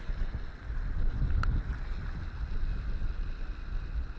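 Wind buffeting the microphone as a steady low rumble, with one sharp click about one and a half seconds in.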